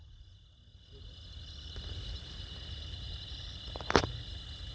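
Crickets chirring steadily at night, fading in over the first second or two, over a low rumble. A single sharp click cuts through about four seconds in.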